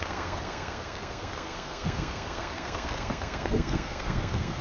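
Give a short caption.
Steady rain falling on a wet paved road and its puddles, a constant even hiss.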